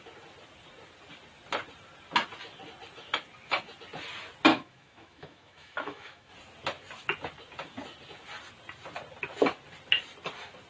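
Irregular light knocks and taps of a wooden rolling pin and hands working dough on a floured wooden table, with one louder knock about four and a half seconds in.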